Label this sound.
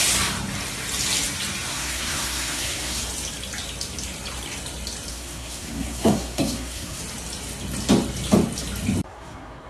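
shower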